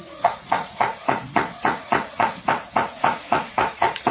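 A quick, evenly spaced run of about fourteen sharp knocks, roughly three or four a second, each with a short ring; they start about half a second in and stop just before the end.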